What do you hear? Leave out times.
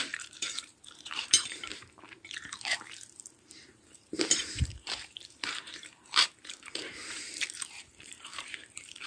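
A person chewing and crunching a mouthful of chicken biryani with nuts, close to the microphone. The crunches are quiet and irregular, with a few louder ones scattered through.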